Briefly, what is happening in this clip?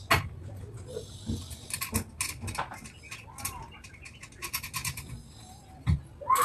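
Scattered light clicks and rustles of lamp wires being handled and pushed through the metal centre body of a chandelier.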